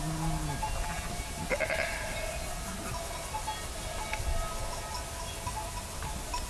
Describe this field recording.
Recording made on the shores of Lake Lautier (2350m) with a Roland R05 recorder